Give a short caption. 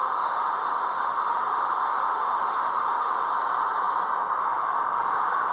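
Sound decoder in a Piko H0 model of a class 106 diesel shunter, playing its recorded diesel engine idling steadily through the model's small speaker.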